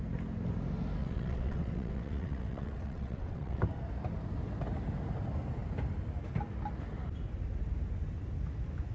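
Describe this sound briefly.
City road traffic: cars, buses and motor scooters running past in a steady rumble.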